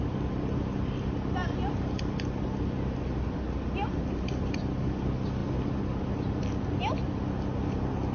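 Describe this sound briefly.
Steady low hum of an idling engine.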